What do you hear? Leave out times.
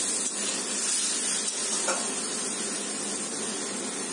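Steady hiss of mango pieces and freshly added water sizzling in a hot aluminium kadai on a gas burner, with a few faint scrapes of a spatula against the pan as it is stirred.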